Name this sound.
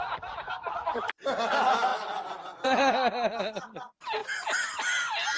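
laughter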